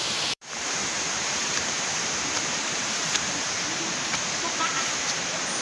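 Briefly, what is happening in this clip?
Steady hiss of outdoor forest ambience, with scattered light ticks and a few faint chirps.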